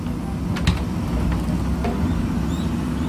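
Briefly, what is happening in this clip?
JCB backhoe loader's diesel engine running steadily under load as the backhoe digs, with several sharp clanks from the bucket and arm.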